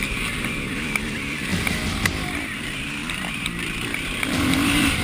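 Dirt bike engine heard from on board, revving up and falling back again and again as the bike races over a snow track, over a steady rushing noise.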